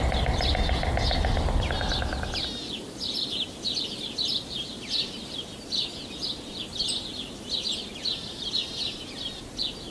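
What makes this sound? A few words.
stork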